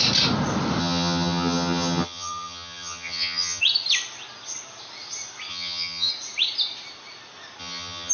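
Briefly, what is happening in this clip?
Wild birds chirping in short, scattered calls.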